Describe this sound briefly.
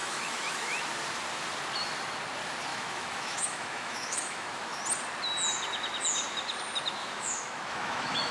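Birds chirping: many short, high chirps repeated in runs over a steady background hiss.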